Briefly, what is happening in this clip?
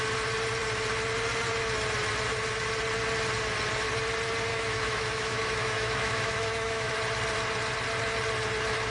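1994 Ford 7.3 L Power Stroke turbo-diesel V8 idling on a cold start, with a steady squeal from a noisy idler-pulley bearing that only complains when it's cold.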